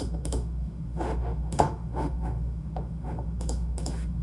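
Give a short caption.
Typing on a computer keyboard: irregular runs of key clicks with short pauses, over a steady low hum.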